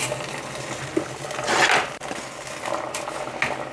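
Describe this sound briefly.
Water boiling in a stainless steel pot, a faint steady bubbling.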